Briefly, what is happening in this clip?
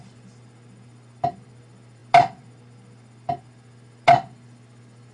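Slow drumstick strokes on a practice pad, alternating loud and soft.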